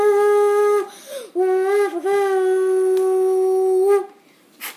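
A boy's voice imitating a steam locomotive whistle: a long held 'woo' hoot that breaks off about a second in, then a second, longer hoot at the same pitch. Just before the end, quick hissing chuff-like strokes begin.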